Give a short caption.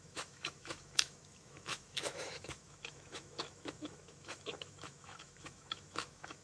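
Close-up chewing of crisp raw vegetables: a steady run of crunchy bites and chews.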